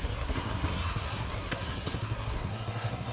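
Motorcycle engine idling close by, a steady low rumble that pulses rapidly, with a few light clicks about one and a half seconds in.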